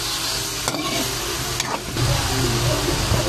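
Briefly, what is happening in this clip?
Ground pork and garlic sizzling in hot oil in a metal wok. A metal spatula stirs through them, with a few sharp clicks and scrapes against the pan.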